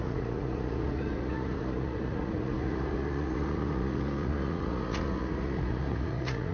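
Motorcycle engine running steadily under way in traffic, with road noise, and a few sharp clicks in the second half.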